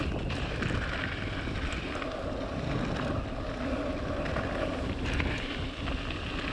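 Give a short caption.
Mountain bike riding down a dirt trail: wind buffeting the microphone over the noise of the tyres, with many small knocks and clicks from the bike rattling over bumps.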